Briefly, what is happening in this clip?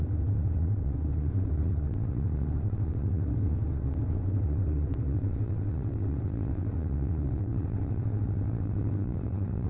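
Steady low drone of a Diamond DA42's twin engines and propellers in flight, heard inside the cockpit.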